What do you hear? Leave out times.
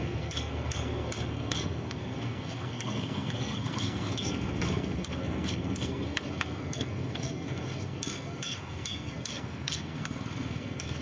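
Metal spatula tapping and scraping on a flat iron tawa in quick irregular strokes, chopping and mashing aloo tikki chaat, over a steady low rumble.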